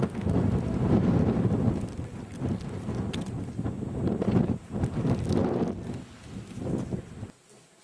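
Strong wind buffeting the microphone: a loud, gusty low rumble that swells and eases, then stops abruptly near the end.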